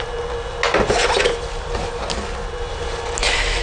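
Cardboard packaging handled and set down: soft rubbing of card with a few light knocks in the first second and a half.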